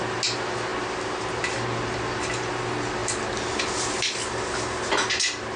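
Scattered light metallic clinks and taps as the outboard's lower unit and its hardware are handled while being fitted to the exhaust leg, a few knocks bunched together near the end, over a steady low hum.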